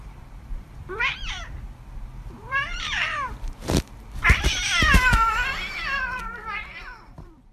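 Cat meowing repeatedly in short wavering calls, with one longer drawn-out meow about four and a half seconds in. A single sharp knock comes just before it.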